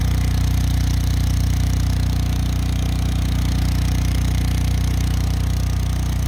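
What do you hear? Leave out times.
Westinghouse portable generator engine running steadily at constant speed, its exhaust coming out of a white extension pipe fitted to the muffler through the spark-arrestor opening and run out through the shed wall. The sound is an even, low engine hum with no changes.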